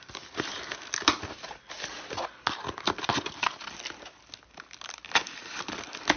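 Cardboard shipping box being pulled and torn open by hand, with irregular crackling, crinkling and tearing of the cardboard and packing.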